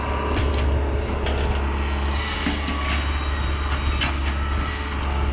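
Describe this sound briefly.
John Deere trackhoe's diesel engine running steadily, with scattered sharp cracks and snaps over it.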